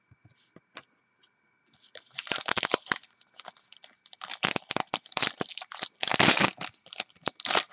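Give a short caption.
A foil 2014 Topps Gypsy Queen baseball card pack wrapper being torn open and crinkled by hand: a few small clicks.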